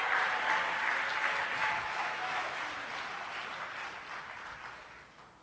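Congregation applauding, the clapping dying away to silence about four and a half seconds in.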